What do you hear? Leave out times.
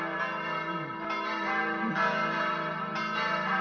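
Full peal of the four church bells of St. Augustinus, tuned e', g', a' and c'', swinging and striking continuously in an overlapping pattern.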